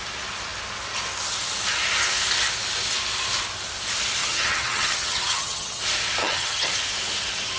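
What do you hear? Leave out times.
Chicken breast pieces, onion and bell pepper frying in a stainless steel wok with a steady sizzle.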